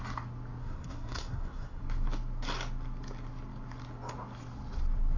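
Paper trading cards handled in gloved hands: a few short, faint scrapes and flicks of card stock as cards are slid off a stack, over a steady low hum.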